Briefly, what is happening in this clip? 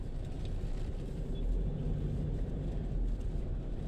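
Vehicle engine and road rumble heard from inside the cab as it drives through traffic.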